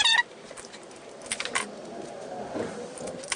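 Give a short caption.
ShaperTape adhesive tape being pulled off its roll in short, screechy strips.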